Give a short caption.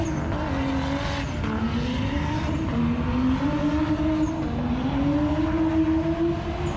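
Drift car's engine revving hard, its pitch rising and falling several times as the throttle is worked through the slides, over tyre squeal from the car sliding on the tarmac.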